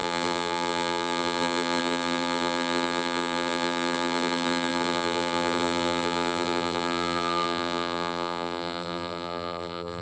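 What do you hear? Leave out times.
Presto PopLite hot-air popcorn popper's fan motor whirring as a variac raises its supply voltage toward 120 volts.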